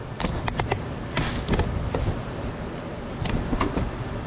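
A scatter of light clicks and knocks of hand tools and parts being handled in an engine bay, several in quick succession in the first two seconds and a couple more near the end, over a steady low hum.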